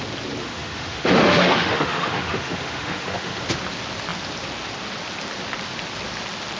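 Steady heavy rain with a sudden thunderclap about a second in that fades away over the next couple of seconds.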